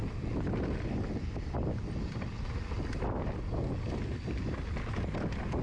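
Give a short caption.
Mountain bike rolling fast down a dirt singletrack: tyre noise on the trail with frequent knocks and rattles from the bike over roots and bumps, under steady wind noise on the microphone.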